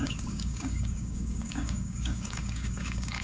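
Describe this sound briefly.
Blue swimmer crab being tied up with string: small clicks and scrapes of twine and blade against the shell.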